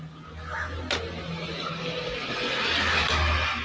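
Two sharp computer mouse clicks about two seconds apart, over a low steady hum and a faint hiss that grows toward the end.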